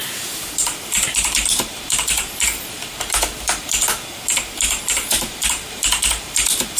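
Typing on a computer keyboard: a quick, irregular run of key clicks that starts about half a second in.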